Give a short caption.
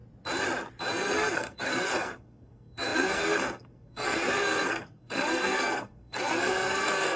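Power drill boring a small twist bit into a knife's brass bolster, run in short pulses.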